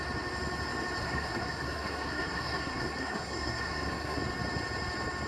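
Kubota SR40 combine harvester running steadily with its unloading auger engaged, discharging threshed rice into a trailer: an even engine rumble under a constant mechanical whine.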